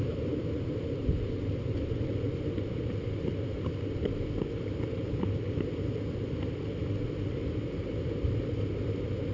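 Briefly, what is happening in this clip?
An off-road pickup's engine idling as a low, steady rumble.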